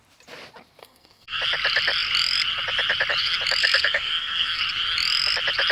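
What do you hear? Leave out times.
Hens giving soft, bending clucks and murmurs in two short spells while feeding.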